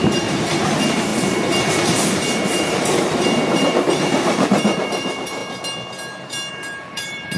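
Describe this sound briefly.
Amtrak Capitol Limited's bilevel Superliner passenger cars rolling past, their wheels clattering on the rails.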